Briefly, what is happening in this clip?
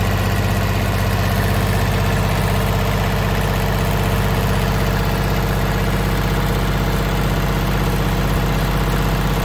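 Small diesel engine of a Hitachi HM20S-2 mini excavator running steadily.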